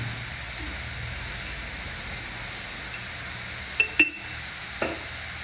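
Tomato and brinjal pieces frying softly in a steel kadai over a steady low hum, with two sharp clinks with a short ring about four seconds in as salt goes in.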